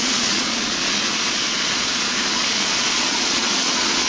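Steady rushing hiss of a Zipper SS Super Spinner rotary extraction wand working carpet, pulling truckmount vacuum suction while it sprays hot cleaning solution, with a faint steady hum under the hiss.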